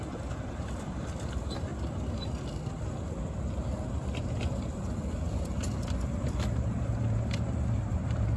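Miniature ride-on railway train: a small diesel-outline locomotive hauling loaded passenger trucks past at low speed. A steady low rumble grows louder, with a low hum coming in around the middle as it passes closest, and scattered sharp clicks.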